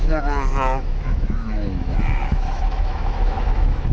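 A woman's voice talking in short phrases over a steady low rumble.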